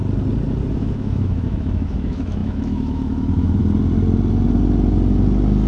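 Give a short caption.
Kawasaki Z800's 806 cc inline-four engine running as the motorcycle is ridden.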